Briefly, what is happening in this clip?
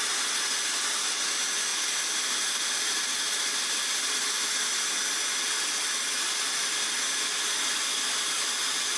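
Small power-tool motor running steadily at constant speed, turning a cork float body on a rod while a strip of sandpaper is held against it, with an even hiss under the motor's whine.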